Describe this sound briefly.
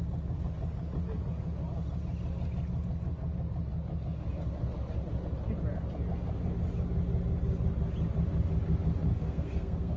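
Boat engine running steadily with a low, even drone while the boat moves slowly during the fishing.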